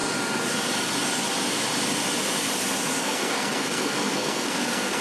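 Loud, steady rushing noise of air blowers and running machinery on an automotive-glass screen-printing and IR drying line, with a faint steady whine over it.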